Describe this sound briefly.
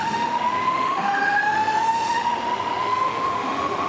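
CPTM series 9000 electric train accelerating away from the platform.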